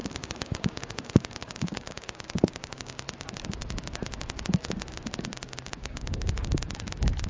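Fresh lava flow crackling as it cools: a dense, fast run of sharp clicks with a few scattered low knocks. A low rumble builds near the end.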